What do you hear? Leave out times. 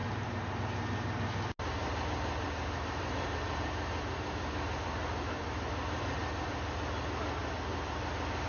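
HOT7000-series diesel express train pulling away, its engines giving a steady low drone.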